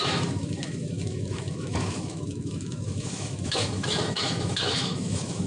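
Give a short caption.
A long-handled steel ladle and spatula scrape and toss rice in a steel wok over a steady frying sizzle. Metal scrapes and clanks come in quick strokes.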